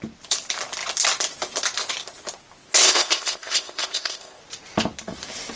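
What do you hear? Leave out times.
Clear plastic protective wrap on a laptop crinkling and clicking as it is handled.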